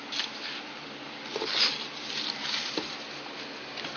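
Rustling and crinkling of packaging as boxed action figures are handled in and out of a cardboard shipping box with bubble wrap. A short sharp knock comes about three seconds in.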